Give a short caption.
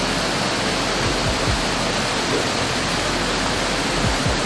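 Steady rushing of water, an even hiss, with a few soft low thumps scattered through it.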